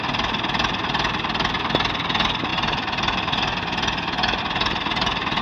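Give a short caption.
Ursus C-360 tractor's four-cylinder diesel engine running steadily at low revs.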